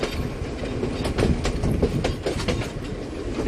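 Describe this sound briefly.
Passenger train running on the rails, heard from an open door of a moving carriage: a steady rumble of wheels with frequent irregular clicks and clatter over the track.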